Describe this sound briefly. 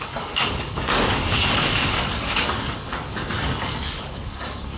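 Irregular knocks, clacks and scraping.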